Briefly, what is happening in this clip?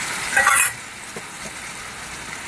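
Shredded onion, carrot and chilli sizzling in a frying pan as they are stirred with a spoon, with a few clinks of the spoon against the pan.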